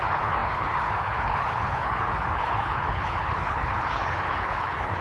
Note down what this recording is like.
The Drive Moor Crescent High Street Dukes Moor, Open grass, alternating sun, and wind driven snow squalls, the far hill disappears in the blizzard, Walkers throw a ball, for their enthusiastic dog